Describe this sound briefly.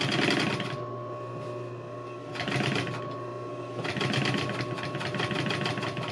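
Industrial flatbed sewing machine stitching a seam in doubled canvas, in three runs.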